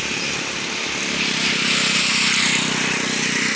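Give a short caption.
Two motor vehicles passing on the road, each with engine and tyre noise swelling and fading.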